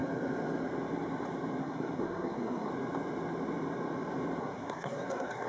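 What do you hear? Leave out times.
VW Touareg's cabin heater blower fan running steadily, with only the rush of air through the dash vents heard and no noise from the motor itself, whose worn brushes have just been replaced.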